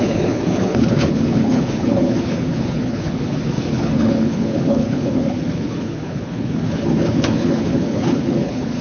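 Potato-processing machinery running with a loud, steady rumble and a faint hum as potatoes tumble through a steel hopper and along the conveyor. A few sharp knocks stand out about a second in and twice near the end.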